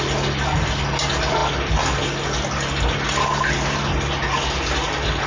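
Steel spoon stirring oily chopped raw mango and spice paste in a stainless steel bowl while mixing mango pickle: a wet, squelching stir with a few sharp clinks of spoon on bowl.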